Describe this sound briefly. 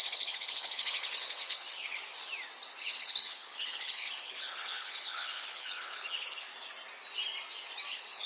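Small songbirds chirping and trilling on and off, in quick rapid runs.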